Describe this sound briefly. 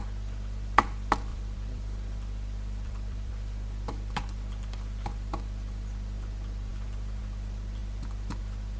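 Scattered light plastic clicks and taps of colouring markers being uncapped, capped and set down, a few at a time.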